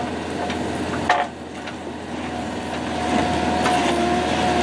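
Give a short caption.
Lasco Roli 10 screw cone splitter, driven from a 5-tonne mini excavator's hydraulics, boring into large beech logs: repeated sharp cracks and splintering as the wood splits apart, over the excavator running steadily with a constant whine.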